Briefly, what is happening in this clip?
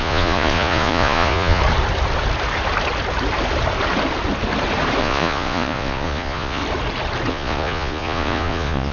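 Water rushing along a sailboat's hull while it runs downwind, with wind buffeting the microphone as a low rumble.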